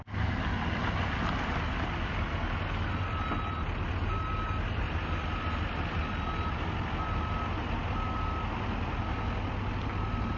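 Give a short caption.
Steady rumble of idling fire trucks.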